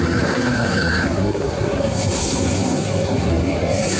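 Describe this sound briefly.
Renfe Media Distancia passenger train pulling into the platform and braking.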